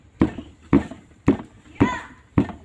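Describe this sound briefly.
Raw beef being pounded flat under a plastic sheet.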